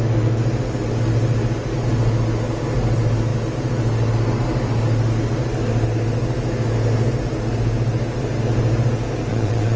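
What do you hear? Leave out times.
Cabin drone of a Diamond DA42's two diesel engines and propellers in flight, heard inside the cockpit.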